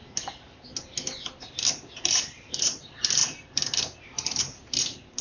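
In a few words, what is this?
plastic fastener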